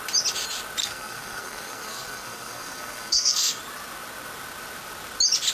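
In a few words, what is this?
woodpecker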